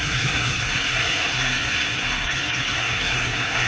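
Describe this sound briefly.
A BMW touring motorcycle's engine and road noise at a steady highway cruise, with heavy wind rush over the microphone. The engine tone stays level throughout, holding one speed.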